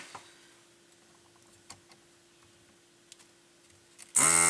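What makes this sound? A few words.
desoldering gun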